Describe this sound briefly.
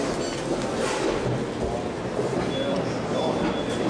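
ITK passenger elevator car travelling, a steady low rumble of the running car.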